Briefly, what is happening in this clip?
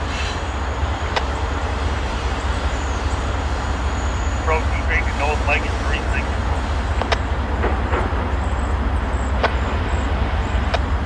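Distant diesel freight locomotive approaching.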